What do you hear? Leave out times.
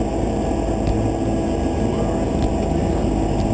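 Single-engine light aircraft's piston engine idling while taxiing: a steady low drone.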